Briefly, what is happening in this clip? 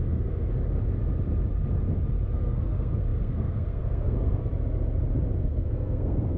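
Yamaha TDM900's parallel-twin engine running as the motorcycle is ridden, its note rising and falling with the throttle and gears, with some wind noise on the microphone.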